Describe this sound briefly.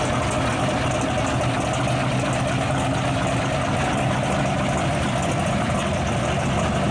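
Twin-turbo 1956 Chevrolet Bel Air drag car engine revving hard through a burnout, its pitch rising and falling.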